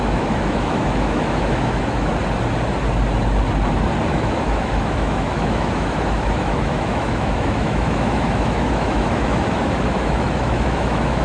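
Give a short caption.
Steady rush of fast-flowing, turbulent river floodwater, with a low rumble underneath. The low rumble swells.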